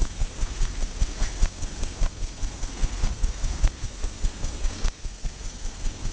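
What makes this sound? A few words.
paintbrush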